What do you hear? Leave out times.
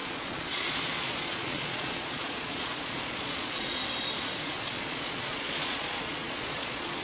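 Steady, loud clattering din of a steel tube mill running, with its forming rolls turning and coolant spraying.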